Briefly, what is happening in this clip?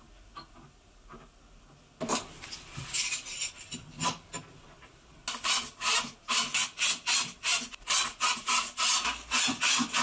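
Screw-handled bar clamp being set and tightened on a wooden frame.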